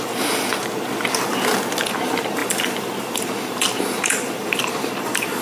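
A bite of custard-filled chocolate éclair being chewed, with scattered small clicks of the mouth.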